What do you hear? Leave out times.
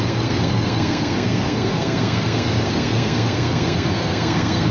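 Breadcrumb processing line machinery running steadily: a continuous mechanical din with a low hum and a faint high whine.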